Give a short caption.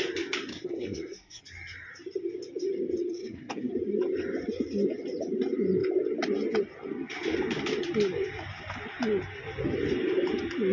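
Domestic pigeons cooing over and over, low throaty coos overlapping one another.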